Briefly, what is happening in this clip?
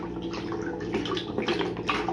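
Cooking oil pouring from a plastic bottle into a plastic blender jar, glugging and splashing unevenly as air gulps back into the bottle.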